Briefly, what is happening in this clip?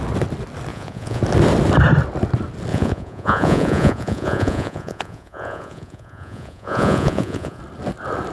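A man breathing hard and groaning in pain in irregular bursts, hurt with a dislocated shoulder, with footsteps.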